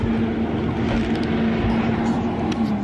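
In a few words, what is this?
cooling fan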